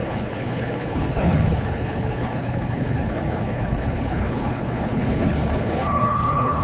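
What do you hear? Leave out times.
Propane-powered forklift engine running steadily as it moves, with a few sharp knocks along the way.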